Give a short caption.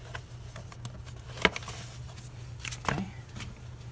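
Hard plastic motorcycle airbox side cover being wiggled and pushed against its stuck retaining clips: scattered scrapes, rubs and clicks.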